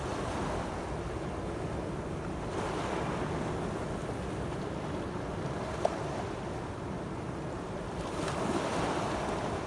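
Small sea waves breaking and washing onto a rocky, pebbly shore, with wind on the microphone. The wash swells about three seconds in and again near the end. A single sharp click comes about six seconds in.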